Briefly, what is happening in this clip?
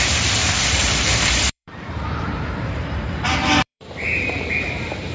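Outdoor city-street sound in several short clips that cut off abruptly one after another.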